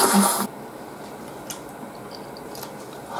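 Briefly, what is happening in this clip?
Loud slurping of noodles dipped in thick broth.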